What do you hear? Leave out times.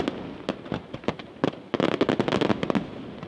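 Professional aerial fireworks display.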